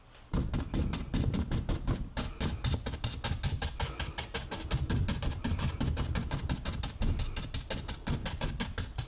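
Stiff paintbrush scrubbing oil paint onto a stretched canvas: a fast, even run of scratchy strokes, several a second, starting about half a second in, with the taut canvas giving each stroke a low knock.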